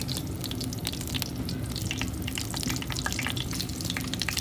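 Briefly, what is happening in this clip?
Pork belly slices sizzling and spitting in a stainless steel tray in a wood-burning camp stove's oven drawer, a steady crackling hiss. Scattered clicks run through it.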